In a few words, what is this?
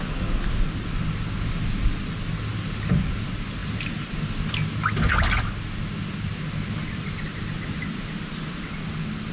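water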